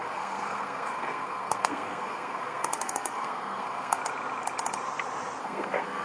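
Computer mouse clicking, a couple of single clicks about one and a half seconds in and quick runs of four or five clicks around two and a half and four and a half seconds in, over a faint steady hum.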